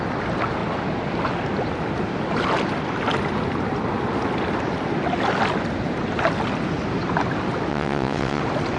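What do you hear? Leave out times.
Water sloshing around legs wading waist-deep through a river, with many small splashes over a steady rushing background.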